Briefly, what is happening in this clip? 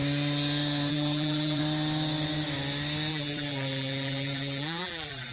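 Two-stroke chainsaw running at high revs and cutting through a log round, its pitch dipping and recovering several times as the chain bites into the wood and is eased off.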